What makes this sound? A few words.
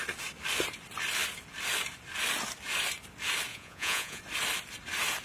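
wok stirring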